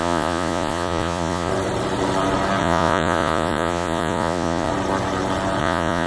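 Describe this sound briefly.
Helicopter running on its pad with the rotor turning.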